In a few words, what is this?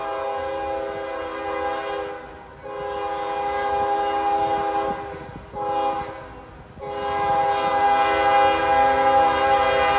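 train horn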